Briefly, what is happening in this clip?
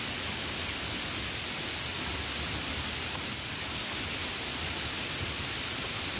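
Light rain falling as a steady, even hiss, with no separate drops standing out.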